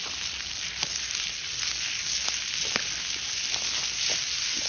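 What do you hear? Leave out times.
Beef steak sizzling on a hot flat stone over a wood fire: a steady hiss with scattered small pops and crackles.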